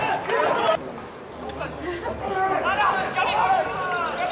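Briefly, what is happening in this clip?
Men's voices shouting and calling across a football pitch during play.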